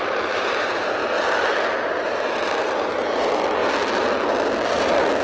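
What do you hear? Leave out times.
Mitsubishi F-2 fighters' F110 turbofan engines running on the runway, slowly growing louder.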